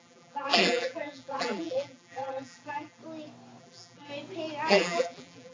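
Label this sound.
cough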